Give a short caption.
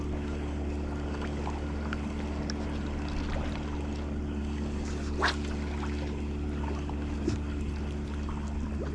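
A steady, low motor-like drone runs throughout.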